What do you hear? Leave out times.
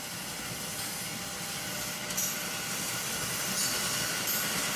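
KRL Commuterline electric multiple unit running past on the rails. The wheel-on-rail noise grows steadily louder.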